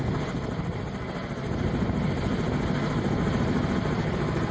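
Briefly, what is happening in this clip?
Kamov Ka-32 coaxial-rotor helicopter hovering under load while it lifts a steel power pylon on a long line.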